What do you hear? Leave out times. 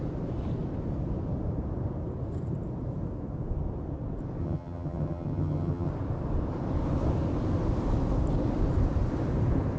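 Atlantic Ocean surf breaking and washing up a sand beach.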